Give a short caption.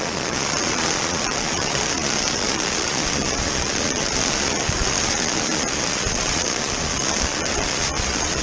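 Whitewater rapids rushing through a narrow rock canyon.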